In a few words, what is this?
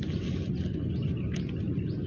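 bird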